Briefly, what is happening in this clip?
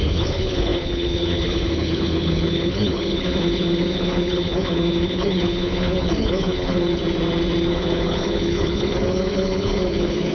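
DJI Flame Wheel F450 quadcopter's electric motors and propellers whining steadily, the pitch wavering with small rises and dips as the throttle changes.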